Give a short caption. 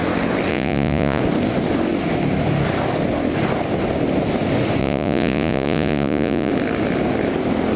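Suzuki RM-Z450 single-cylinder four-stroke motocross engine running hard under racing throttle, rising and falling as the rider accelerates and backs off for corners.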